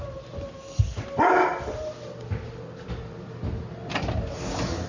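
A dog barking: one loud bark about one and a half seconds in, just after a short knock.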